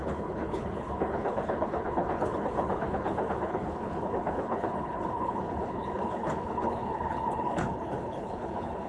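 Singapore MRT train running at speed, heard from inside the carriage: steady wheel-on-rail rumble with a constant high whine.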